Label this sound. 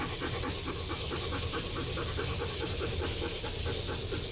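dog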